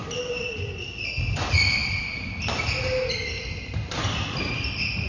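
Badminton doubles rally on a court floor: three sharp racket hits on the shuttlecock about one and a half, two and a half and four seconds in, with sports-shoe squeaks and thudding footsteps as the players move.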